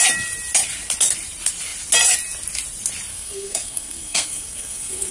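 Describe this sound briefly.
Whole spices (bay leaves, black peppercorns, cardamom and cinnamon) sizzling in hot oil and ghee in a metal karai, with a spatula scraping and clinking against the pan in irregular strokes.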